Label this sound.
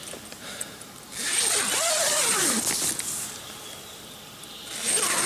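zipper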